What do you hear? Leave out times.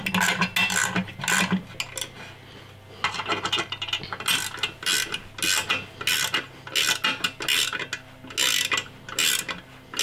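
Small ratcheting wrench clicking in quick runs as the bolts holding the compressor housing to a Garrett GTX3582 turbo are run down snug.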